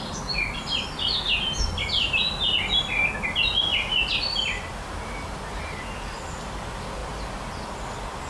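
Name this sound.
songbird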